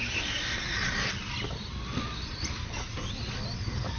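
Electric RC stadium trucks racing on dirt: brushless motors whining up and down in pitch as they speed up and slow down, with scattered clicks and knocks from the trucks on the track.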